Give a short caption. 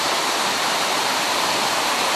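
Mountain stream rushing over boulders and small cascades: a steady rush of water.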